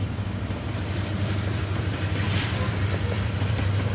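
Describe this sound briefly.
BNSF EMD SD70ACe diesel locomotive sounding its multi-chime air horn for a grade crossing: four blasts.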